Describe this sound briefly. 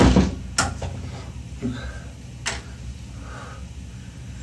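Scattered sharp knocks and clacks.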